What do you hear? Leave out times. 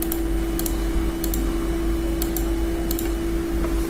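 Computer mouse clicking several times, some clicks in quick pairs, over a steady low hum.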